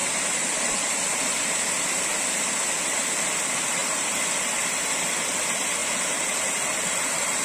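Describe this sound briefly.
Small mountain river rushing in a cascade over rock ledges into pools, a steady rush of water.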